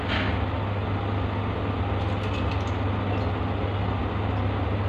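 Steady low mechanical hum with an even hiss, holding at one level throughout.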